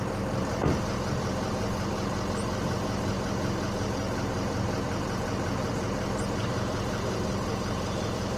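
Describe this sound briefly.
A vehicle engine idling steadily.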